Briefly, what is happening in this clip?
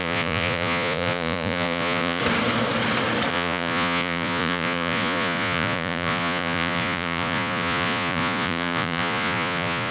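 O-scale model train running on three-rail track: a steady rumble of wheels and motor with a faint hum and light clicks.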